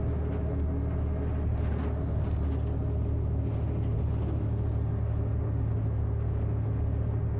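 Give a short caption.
Onboard sound of a 2011 New Flyer D60LFR articulated bus, its Cummins ISL9 diesel and Allison B500R automatic transmission running steadily at freeway speed: a constant low engine drone with a steady whine above it.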